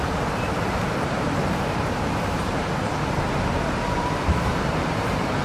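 Steady background noise of distant road traffic, an even hiss-like rumble with no clear tone. A short high chirp sounds right at the start, and a soft low knock comes about four and a half seconds in.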